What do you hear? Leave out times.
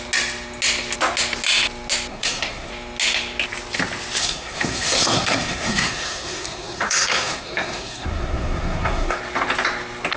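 Hand socket ratchet clicking in quick runs of strokes, with knocks of tools on metal, as fasteners are run in and tightened during reassembly after a rod bearing job.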